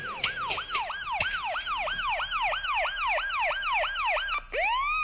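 Police car siren in a fast yelp of about three rising-and-falling sweeps a second. About four and a half seconds in it switches to one slow rising wail that levels off and fades.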